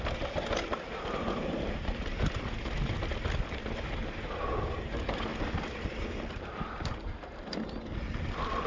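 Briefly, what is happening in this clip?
Wind noise on the camera microphone over the sound of a Yeti mountain bike descending a dirt trail: tyres rolling on dirt and the bike rattling and clattering over bumps.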